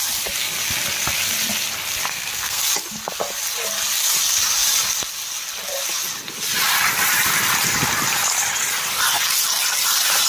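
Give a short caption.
Masala frying in hot oil in a kadhai.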